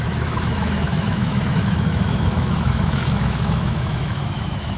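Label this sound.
diesel locomotive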